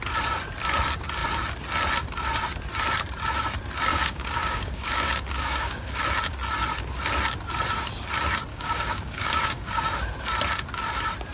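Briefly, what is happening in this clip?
Fire churn's large wooden spindle spun back and forth by a rope pulled alternately from each side, its tip grinding against the wooden hearth board to build friction heat.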